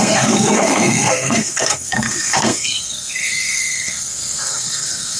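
Steel ladle scraping and clicking against a metal kadai while stirring a yogurt-and-spice masala frying in oil, with two sharp knocks about one and a half and two and a half seconds in. After that the stirring stops and only a faint sizzle is left.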